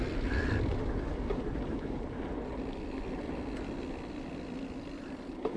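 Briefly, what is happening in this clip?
Marin Mount Vision 8 mountain bike riding fast down a dirt singletrack: a continuous rumble of knobby tyres rolling over the trail, with the bike rattling and wind on the microphone.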